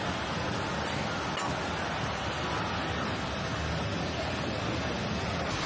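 Steady rushing outdoor background noise with a single sharp knock about one and a half seconds in.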